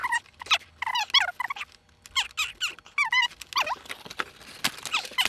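High-pitched, chipmunk-like squeaky chattering from a voice in fast-forwarded footage. The speeding up raises the speech into short, rapidly bending chirps.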